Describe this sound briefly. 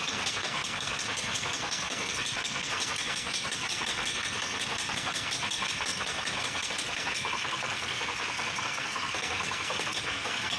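Mechanical forging power hammer running, its ram striking a red-hot sickle blade in rapid repeated blows over a steady machine drone.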